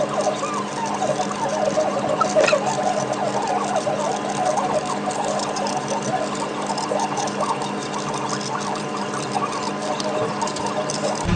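A small knife paring the skin off a fresh apple, a continuous run of fine, crisp scraping ticks as the blade cuts through the crisp flesh under the peel.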